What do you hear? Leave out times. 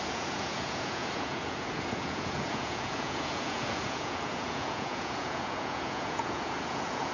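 Steady rushing outdoor street ambience with wind and distant traffic.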